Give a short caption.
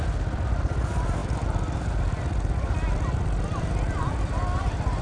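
Steady low rumble of a motorbike being ridden slowly, engine and road noise at an even level, with faint voices of people along the street.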